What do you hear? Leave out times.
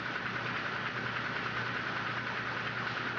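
Steady running noise of M-fold paper towel machinery, the folding machines and the band saw that cuts the towel stacks, a constant drone with a steady hum.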